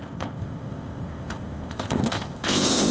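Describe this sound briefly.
Cordless power driver with a socket bit running in short bursts as it backs out the cover screws of a pool pump controller.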